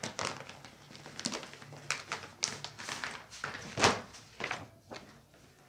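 Irregular taps, thunks and rustles from handling folded Dhanak suit fabric and its card design card, with one sharper knock about three-quarters of the way through.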